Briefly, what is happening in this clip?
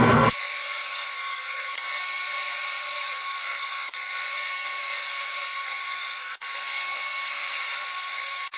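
Metal lathe running under power feed, its motor and geartrain giving a steady whining hum while a threading insert takes a light single-point threading pass.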